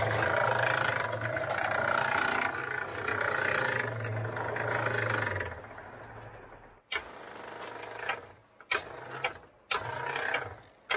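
Booster hose reel on a Type 3 wildland brush engine being worked as the hard booster line is paid out and taken back up. A steady mechanical run with a low hum lasts about six seconds, then gives way to irregular clanks and rattles.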